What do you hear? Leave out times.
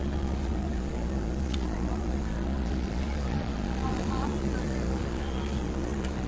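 Outdoor city ambience: a steady low mechanical hum with a constant rumble beneath it, and scattered voices of people around in the background.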